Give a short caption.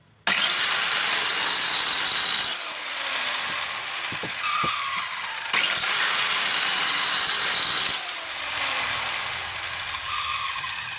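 Handheld circular saw ripping a sawo Jawa board lengthwise: a steady high motor whine mixed with the rushing hiss of the blade in the wood.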